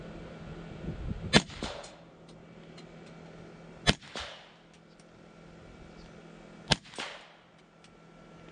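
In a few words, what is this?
rifle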